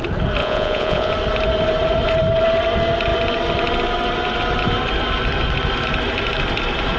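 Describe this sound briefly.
Riding noise from a bike-mounted camera: wind rumbling on the microphone.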